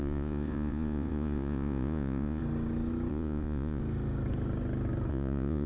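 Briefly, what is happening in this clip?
Side-by-side UTV engine running at a steady cruising pitch on a trail.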